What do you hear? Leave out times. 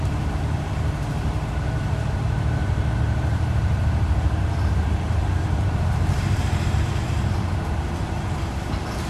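Inside a moving bus.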